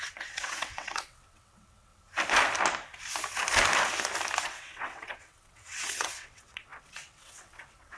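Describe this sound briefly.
Newspaper pages being turned and handled.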